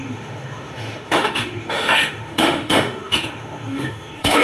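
Metal cookware and utensils knocking and clattering in a kitchen. There are several separate sharp knocks, then a louder, longer clatter near the end.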